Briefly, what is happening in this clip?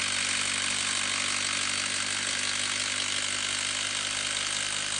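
Makita 18V brushless impact driver hammering steadily under load as it drives a two-and-a-half-inch lag screw into a wooden stump, at full trigger.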